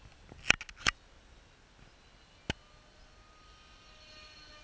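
Three sharp clicks in the first three seconds, then the faint whine of a foam RC F-22 Raptor model's motor, growing louder as the jet comes round.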